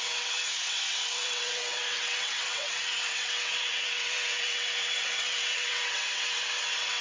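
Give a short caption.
Hair dryer running steadily, a motor whine over the rush of air.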